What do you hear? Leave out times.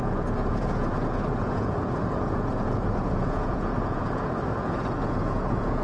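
A car driving fast on an open road, its engine and road noise loud and steady.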